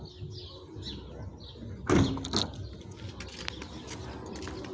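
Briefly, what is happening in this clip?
Tailgate and parcel shelf of a 1997 Fiat Palio hatchback being handled.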